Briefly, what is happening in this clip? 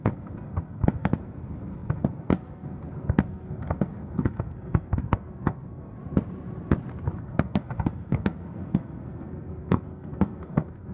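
Aerial firework shells bursting in quick, irregular succession over a continuous low rumble.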